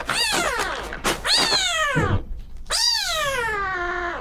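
A two-week-old kitten crying out three times in loud, high meows. Each rises and then falls in pitch, and the last is the longest.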